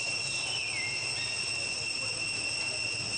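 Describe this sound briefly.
Steady, high-pitched drone of insects, cicadas or crickets, held on several unchanging tones. Short chirps and a few falling calls from other animals break in now and then.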